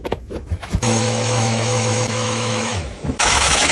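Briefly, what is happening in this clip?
Light clicks and taps of hand work on a wooden skirting board.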